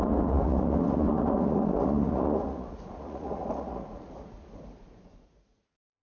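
Rolling thunder, a deep rumble that dies away over about five seconds into silence.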